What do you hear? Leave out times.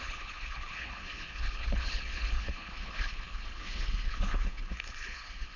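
Snowboard edge scraping and hissing over groomed snow while riding downhill, with wind buffeting the microphone.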